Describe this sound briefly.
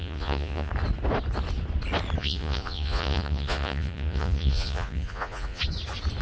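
Footsteps crunching on a gravel path at a walking pace, irregular short crunches over a steady low rumble.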